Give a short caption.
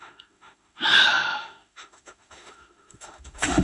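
Wire-haired terrier jumping up and down on a carpeted floor.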